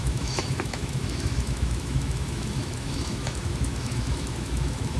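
Paper pages of a coloring book being turned by hand: faint paper rustling with a few soft ticks, three close together about a second in and one more past three seconds.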